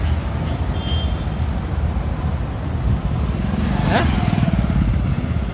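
Road traffic of motorcycles and cars passing on a city street, a steady low engine rumble that grows a little louder in the middle.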